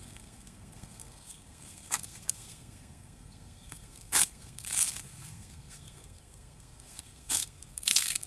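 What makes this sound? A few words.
knife on bamboo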